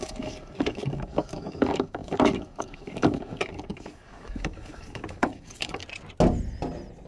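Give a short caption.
Hands working a plastic hose fitting loose from a Shurflo RV 12-volt water pump.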